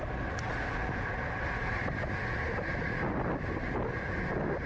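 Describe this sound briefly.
Wind rushing over the camera microphone of a rider racing a bicycle at speed, loud and continuous.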